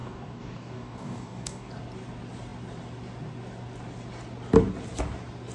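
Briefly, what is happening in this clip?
Thick applesauce being sucked up through plastic straws from jars: quiet wet slurping over a steady low hum.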